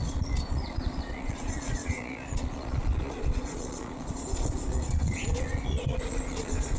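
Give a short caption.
Small birds chirping and twittering in short calls throughout, over irregular low thumps and rumble and a steady low hum.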